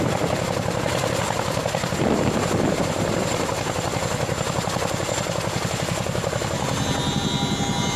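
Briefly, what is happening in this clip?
CH-47 Chinook tandem-rotor helicopter hovering.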